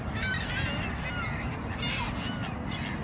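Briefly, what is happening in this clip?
A flock of Canada geese and other waterfowl calling: many short, overlapping honks throughout, over a steady low rumble.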